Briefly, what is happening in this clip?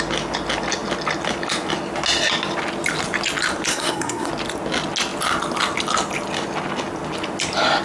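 Close-miked eating of malatang cup noodles: chewing with scattered small clicks and taps.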